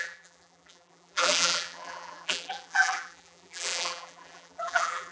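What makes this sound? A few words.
man's voice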